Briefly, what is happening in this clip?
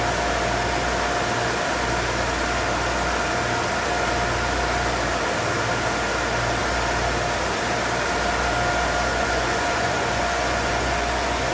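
Barge engine-room machinery running steadily: a loud, dense mechanical din with a deep rumble, a slow pulsing throb low down and a steady whine on top.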